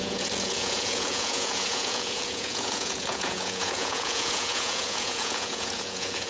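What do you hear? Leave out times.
Hoover Breeze Evo upright vacuum running over a carpet, sucking up a mixed mess of confetti, sequins, beads and coins that rattle and crackle through it, its noise rising and falling with the forward and back passes.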